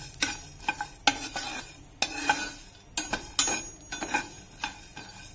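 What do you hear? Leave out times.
Spatula stirring coriander seeds, cumin, fenugreek and garlic cloves as they dry-roast in a nonstick pan.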